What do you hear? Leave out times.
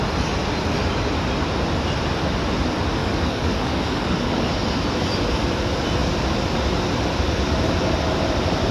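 Steady low rumble of city traffic and wind.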